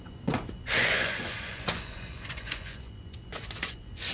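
Refrigerator door pulled open, its seal letting go with a short rush of noise about a second in, then a sharp click and a few light knocks as plates of cheesecake are lifted off the shelf.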